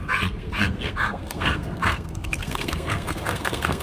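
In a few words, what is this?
dog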